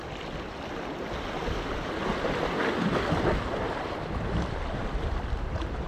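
Sea waves washing against the shore rocks, with wind buffeting the microphone in a low rumble; the wash swells louder around the middle.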